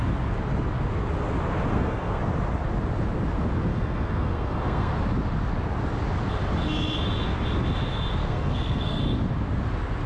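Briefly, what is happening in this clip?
Steady road and traffic noise from a moving vehicle, heavy with low rumble.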